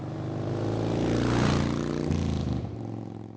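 Motorcycle engine sound passing by: it grows louder to a peak about one and a half seconds in, drops in pitch, then fades away.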